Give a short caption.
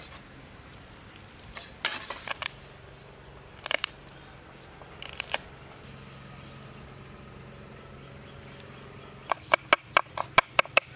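Kitchen knife chopping on a wooden cutting board: scattered single knocks.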